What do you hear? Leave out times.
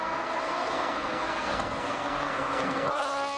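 Aston Martin DBR9 GT1 race cars' 6.0-litre naturally aspirated V12 engines at racing speed, passing several times. The engine note rises and falls as the cars accelerate and back off.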